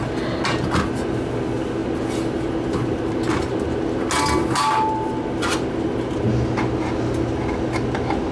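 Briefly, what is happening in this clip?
Metal top cover plates of a Sony CV2000 reel-to-reel video recorder being set back in place and screwed down.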